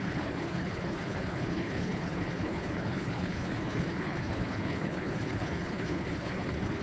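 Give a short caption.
Steady cabin noise of a Boeing 787-8 on approach, heard inside the cabin by the wing: a low jet-engine hum under a constant rush of air.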